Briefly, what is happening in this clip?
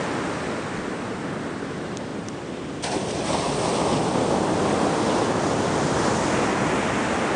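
Ocean surf breaking on a sandy beach: a steady wash of waves.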